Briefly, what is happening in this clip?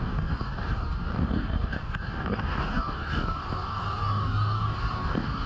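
Motorcycle engine running steadily while riding in traffic, a low even hum.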